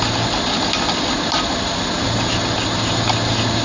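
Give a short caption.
Light clicks and taps from a cassette deck mechanism being handled while its capstan is cleaned with a cotton swab.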